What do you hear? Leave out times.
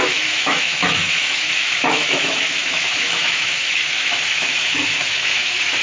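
Small pomfret (rupchanda) fish frying in hot mustard oil in a metal kadai, a steady sizzle throughout.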